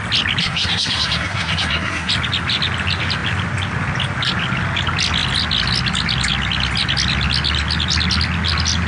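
Many small birds chirping in quick short calls, overlapping without pause, over a steady low hum.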